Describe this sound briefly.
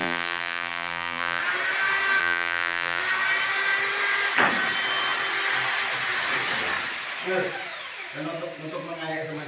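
Corded electric drill run in repeated short spurts on a wooden door's hinges, its motor pitch rising and falling with each pull of the trigger.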